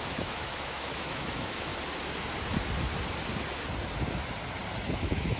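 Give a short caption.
Waterfall: water cascading over rock ledges into a pool, a steady rushing noise.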